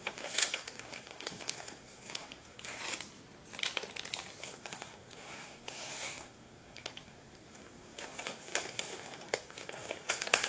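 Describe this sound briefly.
A large sheet of thin kami origami paper rustling and crinkling in the hands as it is folded and collapsed into shape. It comes as irregular crackles with short pauses between them.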